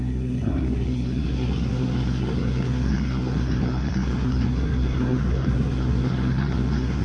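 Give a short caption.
Dune buggy engine running at a steady, unchanging pitch under way.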